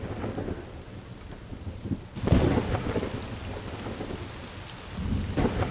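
Steady rain with a sudden loud clap of thunder about two seconds in, rumbling on afterwards.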